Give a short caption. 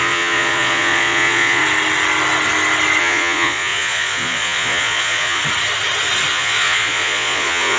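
A machine running steadily and loudly: a hissing roar with a low hum and a faint high whine.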